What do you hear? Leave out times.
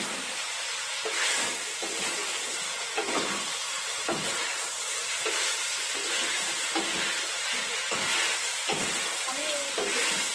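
Pork cubes sizzling in a wok as their fat renders out, with a spatula stirring and scraping them. A steady sizzle with frequent short clicks and scrapes.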